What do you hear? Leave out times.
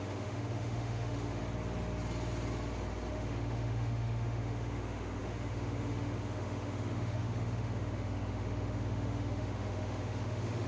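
Heavy machinery running steadily.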